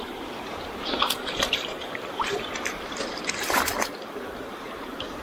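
River water rushing over riffles, with several short splashes and sloshes of water close by; the loudest comes about three seconds in.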